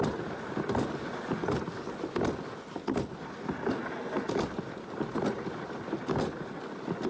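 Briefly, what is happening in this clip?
Plastic summer-toboggan sled running down a concrete trough track.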